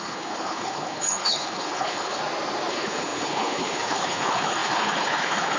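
A van driving past on the street: tyre and engine noise swells slowly, peaks a little after the middle, then fades. Two short high bird chirps come about a second in.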